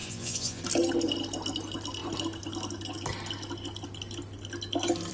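Thin stream of water from a kitchen tap trickling quietly into a large plastic water jug, with small splashes and drips at the jug's neck.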